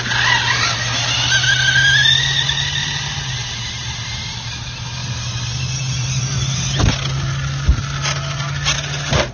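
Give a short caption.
RC monster trucks driving on dry grass: a motor whine that glides up in pitch, over a steady low hum, with several sharp knocks as a truck lands and tumbles.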